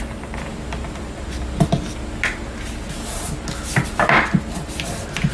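Black cardstock pieces being handled and pressed down by hand on a craft mat: a few light taps and short rubbing sounds, the loudest a little under two-thirds through, over a faint steady background hum.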